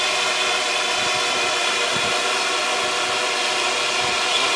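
Quadcopter's electric motors and propellers running steadily in flight: an even whine made of many layered tones.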